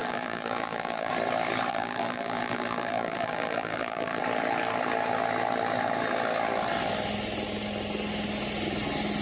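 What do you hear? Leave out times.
Military helicopter's rotor and turbine running steadily and loudly.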